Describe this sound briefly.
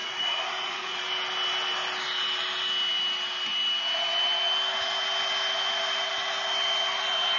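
Hoover Blade cordless stick vacuum running with a steady high motor whine over the rush of air. Its pitch steps up slightly a couple of times.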